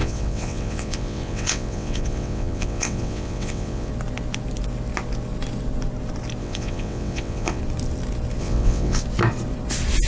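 Sharp single clicks every second or two as the wire leads of freshly soldered capacitors are snipped with side cutters and the small circuit board is handled. Near the end comes a short burst of noise, louder than the clicks.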